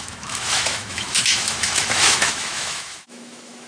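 Crinkling of a plastic protective suit and a few sharp clicks as a helmet is handled, falling to near silence about three seconds in.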